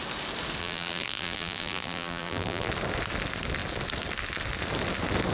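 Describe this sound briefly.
Breaded camembert and rice frying in a pot-lid pan over a small camp stove.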